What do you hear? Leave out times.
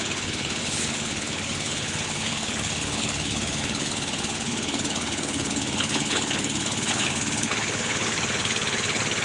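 Engine running steadily, a continuous hum.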